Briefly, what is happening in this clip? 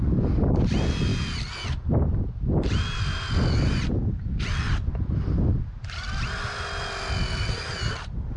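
Power drill boring air holes, run in about six short bursts of a high motor whine with brief pauses between them.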